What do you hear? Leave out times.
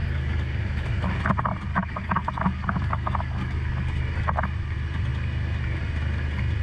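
Side-by-side UTV running along a rough gravel trail.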